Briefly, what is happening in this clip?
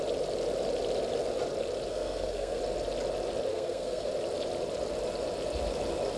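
Battered pork pieces deep-frying in a wok of hot oil, a steady bubbling sizzle over the steady rush of the wok's gas burner.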